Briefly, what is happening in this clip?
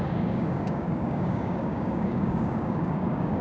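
Ship engines droning on the water.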